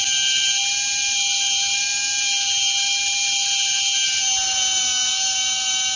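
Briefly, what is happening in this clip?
Small electric motor of an RC truck's motorised lift-axle mechanism running steadily, winding the axle up along its screw thread, a thin even whine.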